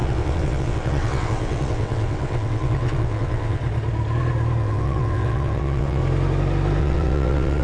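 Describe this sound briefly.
A 2001 Suzuki Hayabusa's inline-four engine running under way, over a constant rush of wind and road noise.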